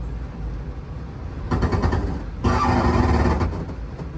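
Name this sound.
vehicle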